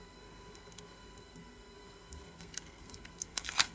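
Small clear plastic resealable parts bag being handled between the fingers. It is quiet at first, with a few short crinkles and clicks of the plastic near the end.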